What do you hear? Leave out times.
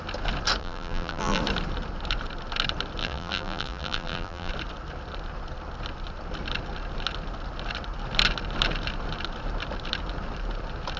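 Toyota Tundra pickup pulling away from a stop and driving on a gravel dirt road, heard from inside the cab.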